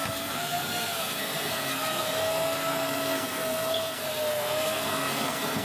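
Dyson Big Ball Animal (CY23) cylinder vacuum cleaner running as its floor head is pushed over carpet, a steady motor whine that wavers slightly in pitch. About four seconds in, one short high chirp: a smoke alarm beeping because its battery is almost flat.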